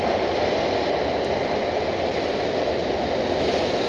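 Steady rolling noise of a freight train of loaded double-deck car-carrier wagons passing on the rails.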